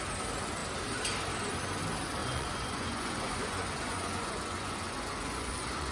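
Steady background noise of a large factory assembly hall, a constant machinery hum and hiss, with a faint click about a second in and a light knock near the end.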